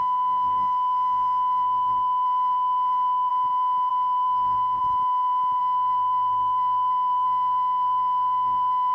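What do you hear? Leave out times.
Steady line-up test tone of the kind recorded with SMPTE color bars at the head of a videotape: one unbroken pitch at an even level.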